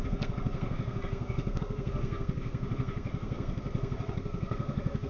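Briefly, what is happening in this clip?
Small engine of a motorized bangka outrigger boat running steadily under way, with a rapid, even putter, and water splashing at the outrigger.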